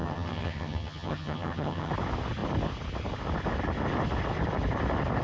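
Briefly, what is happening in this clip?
Strong gusty wind buffeting the microphone.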